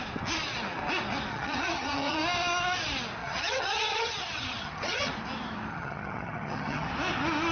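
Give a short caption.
Kyosho MP10 1/8-scale nitro buggy's engine revving up and down as it is driven, its pitch rising and falling over and over.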